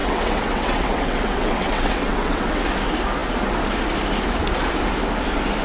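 Steady background hiss of room and microphone noise, with a faint click about four and a half seconds in.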